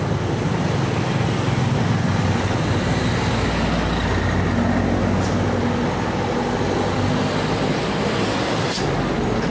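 Steady roadside traffic noise: the engines of passing motorcycles and heavy vehicles, with a low engine hum strongest in the middle. Two brief sharp clicks come about halfway through and near the end.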